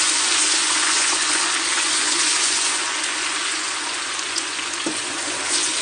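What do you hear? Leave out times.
Ginger-garlic paste sizzling in hot oil with fried onions in a pressure cooker pot, stirred with a silicone spatula.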